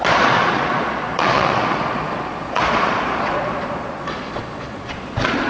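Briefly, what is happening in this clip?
Badminton racket strikes on a shuttlecock during a rally.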